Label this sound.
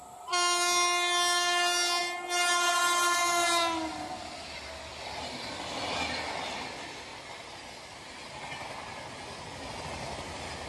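train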